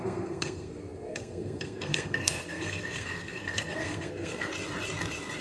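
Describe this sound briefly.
Glass stirring rod scraping and tapping rapidly against a porcelain dish while stirring melting white beeswax and mineral oil.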